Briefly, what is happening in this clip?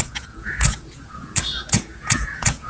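Key-tap clicks from typing on a smartphone's on-screen keyboard: about eight sharp, separate clicks, unevenly spaced.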